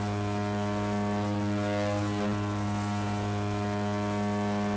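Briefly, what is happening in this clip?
Twin-turboprop jump plane, a de Havilland Canada DHC-6 Twin Otter, running its engines with a loud, steady propeller drone.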